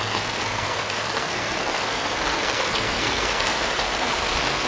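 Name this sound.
rain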